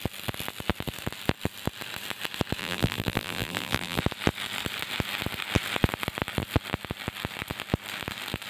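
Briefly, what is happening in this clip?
Stick (shielded metal arc) welding on rusty square steel tube.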